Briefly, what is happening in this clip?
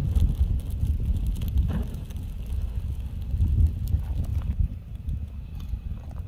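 Water poured from a plastic container into an old metal kettle.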